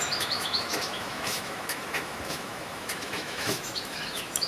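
Felt-tip marker writing on paper: quick scratchy strokes with short high-pitched squeaks as the tip drags across the sheet, a cluster early and another near the end.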